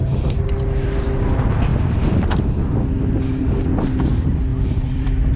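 Wind rumbling on the microphone, with a steady mechanical hum, like a distant engine, running underneath.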